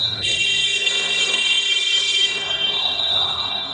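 Gymnasium scoreboard buzzer sounding one steady, harsh tone for about two seconds as the game clock runs out to zero, signalling the end of the basketball game.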